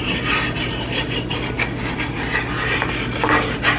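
A wooden spoon stirring and scraping red enchilada sauce in a skillet, as a run of soft scrapes while warm water is worked in to thin the sauce. A low steady hum lies underneath.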